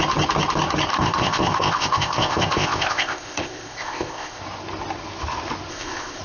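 Wire whisk beating a flour-and-milk batter in a bowl: rapid, even scraping strokes that stop about halfway through, after which the whisking is much quieter.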